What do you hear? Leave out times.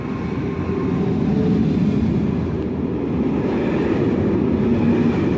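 Freight train hauled by two ÖBB electric locomotives, a class 1216 and a class 1144, running through a station.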